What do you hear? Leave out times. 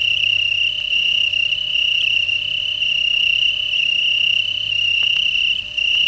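Cricket trilling, one continuous high trill with no break, over a faint low hum.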